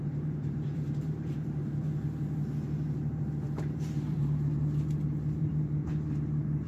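Cummins ISL diesel engine of a 2009 Nova Bus LFS running at a steady idle, heard from inside the passenger cabin as a constant low hum. A few faint ticks come through about three and a half seconds in.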